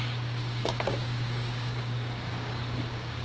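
Audi TT RS plastic engine cover being pulled up off its mounts: a sharp click as it starts to lift, then a couple more clicks about a second in as it comes free, over a steady low hum.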